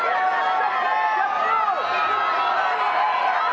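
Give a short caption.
A dense crowd of fans shouting and calling out over one another, many voices at once with no single voice standing out.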